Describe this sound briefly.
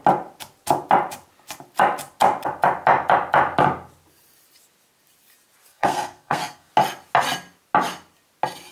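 Cleaver chopping garlic on a wooden cutting board.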